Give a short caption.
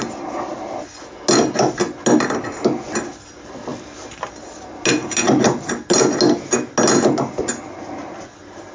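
A 10 by 1.5 thread being cut by hand with a button die in a spanner-type die holder, on a metal pin held in a lathe chuck. Irregular bursts of metallic clicking and scraping come as the die is turned, with short pauses between them.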